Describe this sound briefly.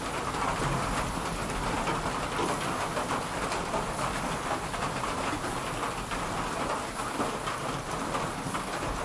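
Steady rain falling.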